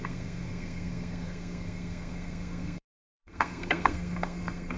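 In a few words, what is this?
kitchen hum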